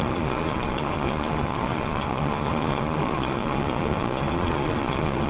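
Steady road and tyre noise with engine hum inside a car's cabin cruising at highway speed, with a few faint light ticks.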